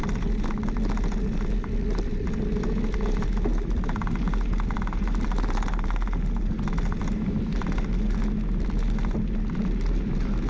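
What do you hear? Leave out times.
Wind buffeting the microphone of a camera carried on a mountain bike ridden at speed, with frequent small rattles and clicks from the bike. The noise is loud and steady.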